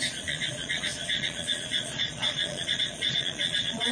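A chorus of frogs calling, with a steady stream of rapid, high-pitched repeated croaks.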